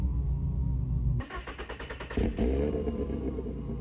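Kimera EVO37's supercharged inline four-cylinder engine running just after start-up. About a second and a half in the sound changes sharply to quick revs that rise and fall.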